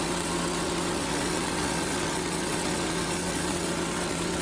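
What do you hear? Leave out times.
Vallee Big Red bandsaw sawmill's engine running steadily with the band blade cutting through an eastern white cedar log.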